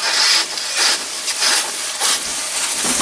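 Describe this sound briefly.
Hand snow pusher scraping and pushing through packed snow, with crunching crackles and a couple of heavier thumps.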